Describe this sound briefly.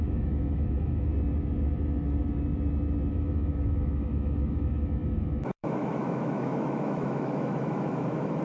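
Jet airliner engines and rushing air heard loud inside the cabin.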